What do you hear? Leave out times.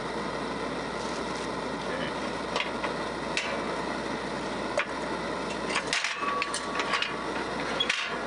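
Lightweight canister propane stove burning steadily with a loud, even rushing hiss.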